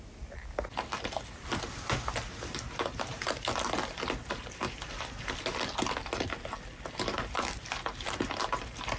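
Hogs chewing shelled corn at a feeder: a steady run of faint, irregular crunches and clicks starting about a second in.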